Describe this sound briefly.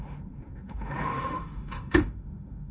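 Small clicks and taps of paintbrushes and plastic water brushes being handled and laid into a metal watercolour tin.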